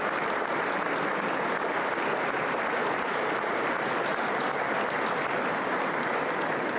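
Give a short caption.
Crowd applauding: dense, steady clapping at a constant high level.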